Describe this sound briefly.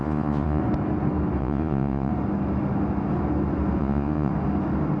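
Loud, steady machine drone with a low hum made of several held tones, running without change.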